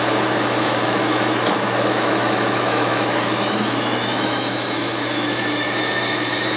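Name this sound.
power feed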